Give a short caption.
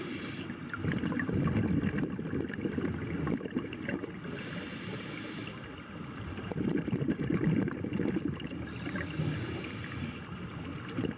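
A scuba diver breathing through a regulator, heard underwater.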